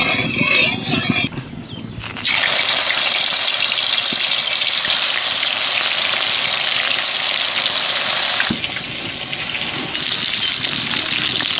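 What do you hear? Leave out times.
Climbing perch frying in hot oil in an aluminium kadai.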